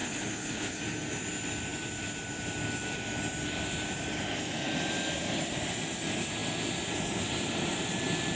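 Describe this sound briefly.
Radio-controlled model helicopter running with its main rotor spinning, a loud steady whine over a rushing noise.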